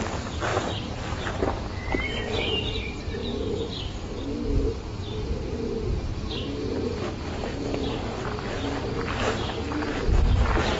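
Pigeons cooing over and over in a low, repeating call, with a few higher bird chirps about one and a half to three and a half seconds in and light footsteps. A brief low thump comes near the end.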